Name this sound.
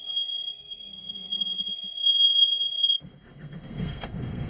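boat engine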